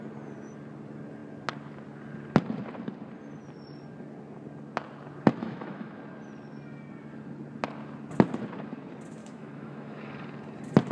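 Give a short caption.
Aerial firework shells bursting.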